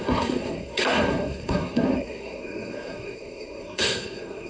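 Steel spoon and saucepan knocking against steel cooking pots: a few sharp metal clanks that ring briefly, the loudest about half a second in and another about three and a half seconds in.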